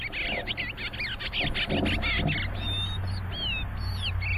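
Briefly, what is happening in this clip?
Songbirds chirping and singing in quick runs of short notes, with a few dull thumps in between.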